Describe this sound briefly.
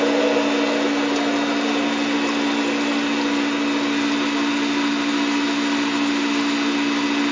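A steady motor hum with an even hiss over it.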